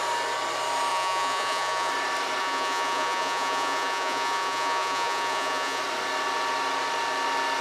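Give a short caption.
Brown & Sharpe surface grinder running steadily while it warms up, a constant machine hum from its wheel spindle and hydraulics; when it sits it takes in air, which running works out.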